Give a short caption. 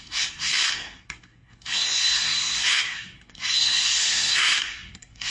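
Cordless drill-driver running the motorcycle clutch's pressure-plate spring bolts in one after another.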